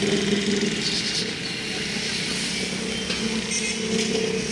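A steady low engine hum over background street noise.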